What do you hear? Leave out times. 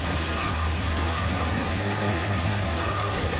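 SHANTUI DH17C2 bulldozer's diesel engine running steadily under load as it pushes sand and rock.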